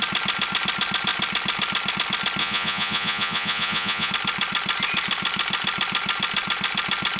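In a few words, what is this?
small engine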